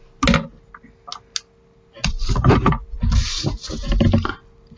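Handling noise of a drawing sheet on a tabletop: a knock, a few light clicks, then stretches of paper rustling and sliding as the sheet is moved and a pen is taken up, over a faint steady hum.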